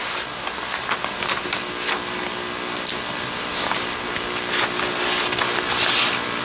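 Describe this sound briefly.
Steady hiss and hum of an old VHS tape transfer, with scattered irregular clicks and ticks.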